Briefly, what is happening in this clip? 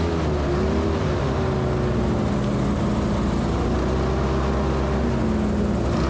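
Airboat engine and propeller running under way through the marsh, the pitch swinging up and down over and over as the throttle is worked.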